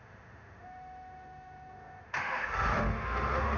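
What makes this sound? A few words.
diesel engine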